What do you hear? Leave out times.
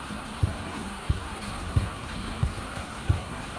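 Tractor engine running steadily while pulling an under-row weeding hoe through the soil.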